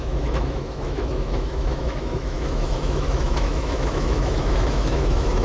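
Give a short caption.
A car driving slowly, heard as a steady low rumble of engine and tyre noise.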